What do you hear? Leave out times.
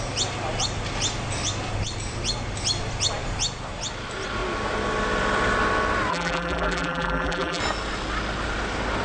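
Construction machinery running steadily at a railway works site.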